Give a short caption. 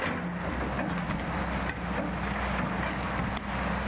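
Excavator and truck engines running steadily.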